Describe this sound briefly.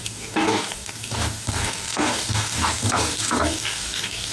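Split urad dal frying in coconut oil in a pan on medium flame, a steady sizzle, with a spatula scraping and knocking in the pan at irregular moments as the dal is stirred.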